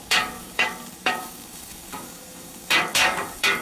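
Metal spatula scraping and knocking across a steel griddle plate, six sharp strokes, three in the first second and a half and three more near the end, over the steady sizzle of onions and minced meat frying.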